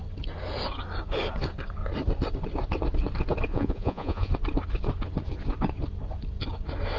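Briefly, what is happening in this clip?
Close-miked eating sounds.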